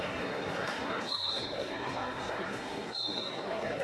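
Two short, high referee's whistle blasts about two seconds apart, over steady crowd chatter in a gym.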